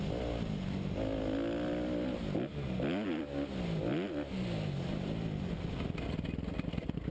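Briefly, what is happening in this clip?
Honda 250 motocross bike's engine racing around a dirt track, heard from on the bike: the pitch repeatedly climbs as it accelerates through the gears and drops off into the corners, with wind noise over the microphone.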